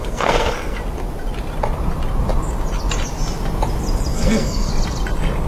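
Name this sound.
horse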